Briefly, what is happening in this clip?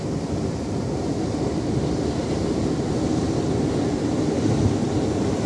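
Ocean surf breaking over a rocky shore.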